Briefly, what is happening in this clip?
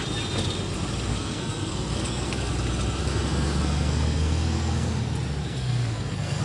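Truck engine running under way, heard from inside the cab.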